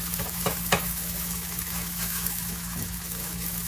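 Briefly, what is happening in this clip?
Blueberry cornmeal pancakes frying in a nonstick skillet, a faint steady sizzle, with a few light clicks of a spatula against the pan as they are lifted out.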